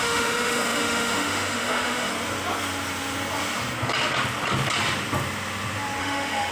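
Komatsu hydraulic excavator's diesel engine running steadily, with a quick cluster of sharp knocks about four to five seconds in as the bucket comes down into the soil to dig.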